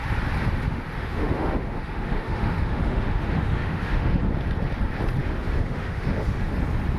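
Heavy wind buffeting on a helmet-mounted GoPro in an open skeleton housing, riding a road bike at racing speed; a steady, loud rumble.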